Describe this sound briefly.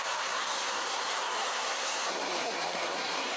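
KUH-1 Surion utility helicopter running, its rotor noise and the whine of its twin turboshaft engines steady and loud.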